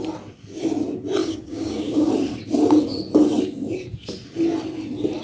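Wooden spatula stirring and scraping thick, reducing milk around a karahi, a series of soft, irregular scrapes. The milk is cooking down on high heat to the point where it starts to turn into khoya.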